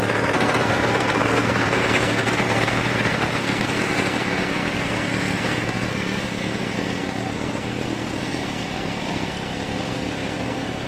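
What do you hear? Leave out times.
Ogawa XT600 self-propelled flail mower running steadily as it mulches brush, its 15 hp, 420cc single-cylinder OHV engine held at a constant working speed.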